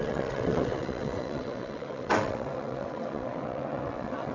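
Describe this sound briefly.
Steady rushing rumble of an amusement-park ride car in motion.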